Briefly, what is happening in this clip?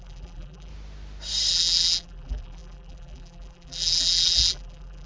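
Barn owl nestling giving its hissing, snore-like begging call.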